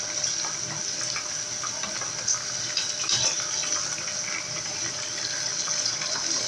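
Semolina jalebi deep-frying in hot oil in a pan, a steady sizzle and bubble, with a single sharp click about three seconds in.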